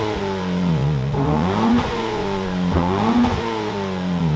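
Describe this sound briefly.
2013 Scion FR-S's 2.0-litre flat-four boxer engine revving through a new Invidia cat-back exhaust.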